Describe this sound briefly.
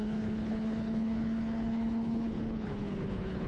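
Racing kart engine heard from onboard, rising in pitch as it accelerates out of corners and dropping sharply when the driver lifts and brakes, several times over as the lap goes on.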